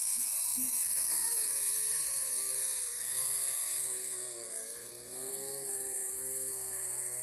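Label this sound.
electric motor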